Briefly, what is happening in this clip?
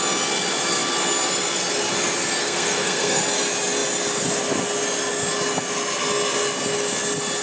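Electric mobile band sawmill (R100) cutting lengthwise through a log: the band blade saws steadily through the wood with an even, continuous rasp, and a steady hum runs under it.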